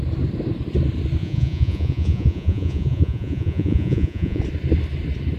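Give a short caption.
Engine noise: a steady low drone.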